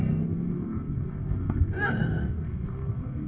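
Open-air football-match ambience: a loud shout trails off at the start, and a fainter, distant shout comes about two seconds in, over a steady low rumble.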